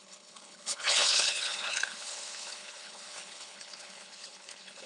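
Hot fat and basting juices sizzling on a rotisserie chicken over a gas grill: a sudden loud burst of sizzle about a second in as the bird is brushed with the drippings, easing back over about a second to a steady quieter crackle.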